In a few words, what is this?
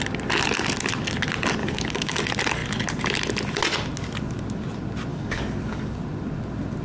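plastic bag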